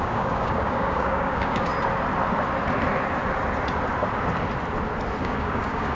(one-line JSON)
{"title": "Pulaski Bridge, Long Island City, NY, Verenigde Staten - Bridge traffic", "date": "2019-11-04 16:33:00", "description": "Zoom H4n Pro", "latitude": "40.74", "longitude": "-73.95", "altitude": "4", "timezone": "America/New_York"}